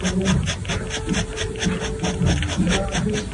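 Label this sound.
pen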